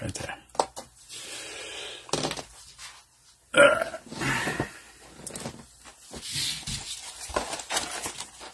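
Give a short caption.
Handling of trading-card packaging: plastic top loaders and a cardboard blaster box clicking and rustling in gloved hands.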